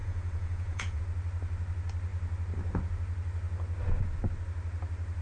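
Steady low electrical hum with a sharp click about a second in, a couple of faint ticks, and a few louder low knocks around four and a half seconds in.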